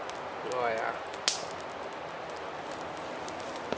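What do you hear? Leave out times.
Wood campfire crackling, with sharp pops scattered irregularly over a steady hiss.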